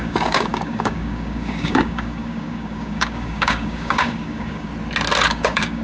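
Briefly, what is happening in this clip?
Light, irregular clicks and taps of plastic makeup containers being picked up and set down while searching for a mascara, about eight separate knocks.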